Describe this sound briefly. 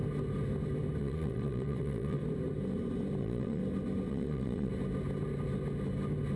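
Race truck engine running hard at a steady, loud pitch.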